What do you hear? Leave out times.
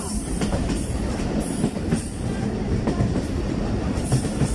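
Passenger train running, a steady rumble and hiss with wheels knocking and clattering over the rails.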